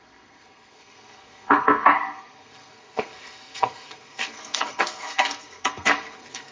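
Hands knocking and tapping on a tabletop: three loud knocks in quick succession about one and a half seconds in, then a run of lighter, irregular taps and clicks.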